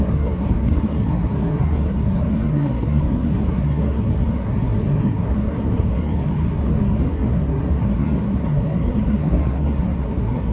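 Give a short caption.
Steady low rumble of a Boeing 737-800 cabin on the ground, its CFM56-7B engines running at idle, with a faint steady whine over it.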